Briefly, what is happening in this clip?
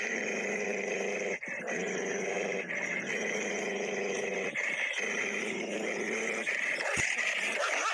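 A wolf growling and snarling over raw meat while guarding its food.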